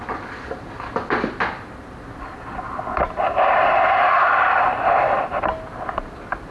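Hands handling papers and packaging on a tabletop: a few light taps and clicks, then about two seconds of rustling with a sharp tap near the end.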